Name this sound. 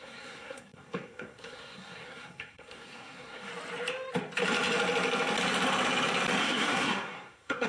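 cordless drill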